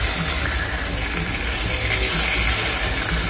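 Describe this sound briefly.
Bacon frying in a pan on a camping stove.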